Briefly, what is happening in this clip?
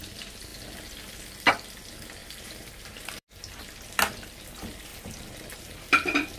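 Pot of pork broth simmering under a heap of bok choy leaves, with a steady bubbling crackle.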